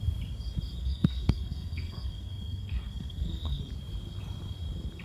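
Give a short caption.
Night insects chirping.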